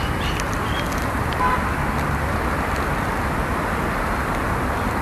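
Steady outdoor background noise, mostly an even low rumble, with a few faint short chirps in the first two seconds.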